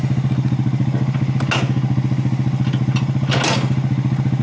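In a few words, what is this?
ATV engine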